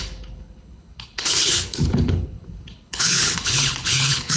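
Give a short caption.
LEGO Technic electric motors and their plastic gear trains running in many short bursts that start and stop abruptly.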